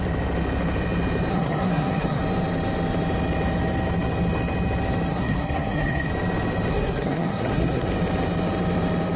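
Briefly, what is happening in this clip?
Helicopter engine and rotor running steadily in flight, heard from inside the cockpit: a dense, even low rumble with thin steady whining tones above it.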